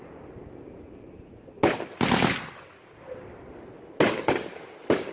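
Consumer aerial fireworks bursting overhead. A sharp bang comes about one and a half seconds in, followed by half a second of crackling, then a quick run of three or four bangs near the end.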